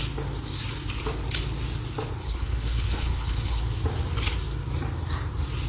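A steady, high-pitched chorus of insects such as crickets or cicadas, over a low rumble, with a few scattered clicks and snaps of rustling undergrowth.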